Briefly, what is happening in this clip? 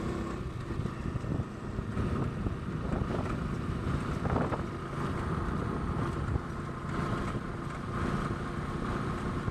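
Small engine of an open-sided motor tricycle running steadily at road speed, heard from the passenger seat, with wind rumble and tyre noise from the road.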